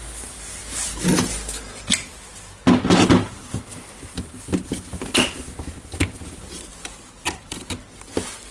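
Handling noise from impact-wrench parts being reassembled: scattered knocks and clicks of a metal gear housing and motor parts set against a hard plastic tool housing, loudest in a short cluster about three seconds in.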